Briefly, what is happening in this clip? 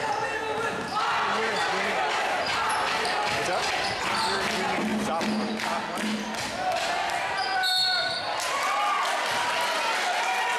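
Basketball bouncing on a hardwood gym floor during live play, with voices of players and spectators that echo in the large hall.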